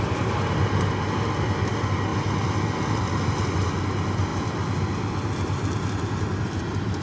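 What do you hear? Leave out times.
Malkit 997 combine harvester running steadily as it harvests a grain crop: a constant engine and machinery drone with a low hum underneath.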